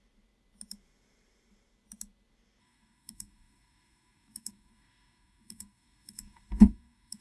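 Computer mouse button clicking, about seven short press-and-release pairs spaced roughly a second apart, each click placing a point of a sketch line. A louder short low thump near the end.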